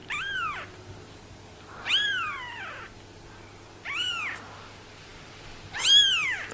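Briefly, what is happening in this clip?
Very young kitten.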